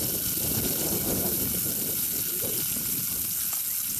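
Wind buffeting the microphone outdoors: a steady rushing hiss with uneven low rumbling gusts.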